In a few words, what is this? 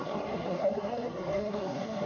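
freight train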